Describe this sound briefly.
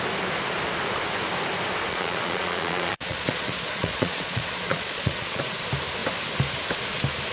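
Water cascading over rocks in a small garden waterfall: a steady rush.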